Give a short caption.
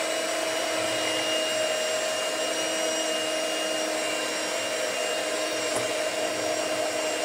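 Electric hand mixer running, its beaters whisking eggs and sugar in a glass bowl until the mix turns pale.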